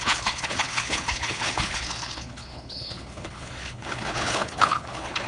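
Crinkling and crackling handling noises with many small clicks, as plastic and wire are handled while fitting a PVC-pipe dispenser. A brief high chirp sounds about halfway through.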